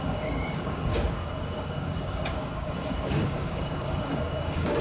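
R32 subway car standing at a station with its equipment running: a steady low hum and rumble, a few light clicks, and a short burst of hiss near the end.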